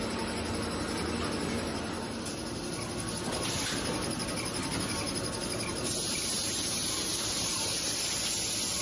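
Kitchen towel paper production line running: a steady mechanical clatter of rollers and conveyors, with one sharp knock about three and a half seconds in and a hiss joining about five and a half seconds in.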